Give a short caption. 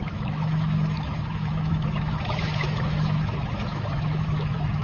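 Shallow stony stream rushing and splashing steadily around wading legs.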